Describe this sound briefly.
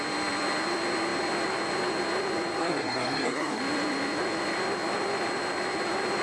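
RC plane's motor and propeller running in flight, heard from on board: a steady drone that wavers up and down in pitch as the throttle changes, over constant wind rush and a thin steady high whine.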